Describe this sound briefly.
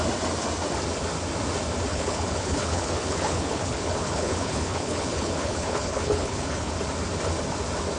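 Tractor-driven maize sheller-thresher running steadily while maize cobs are fed through it and threshed, a continuous loud mechanical din of the threshing drum and belts over the tractor's engine.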